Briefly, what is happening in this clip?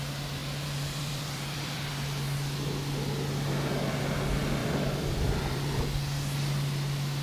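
Kärcher K4 pressure washer running with a PA snow foam lance spraying foam onto a car.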